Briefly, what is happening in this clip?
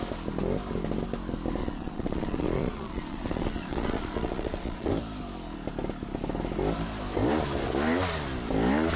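Scorpa trials motorcycle engine on a slow technical ride, revved up and dropped back in repeated short throttle blips.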